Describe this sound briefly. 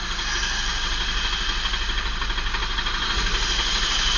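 Racing kart engine running hard on track, heard from a helmet-mounted camera.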